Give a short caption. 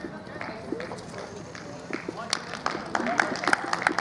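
Background voices from the crowd and players at an outdoor cricket ground.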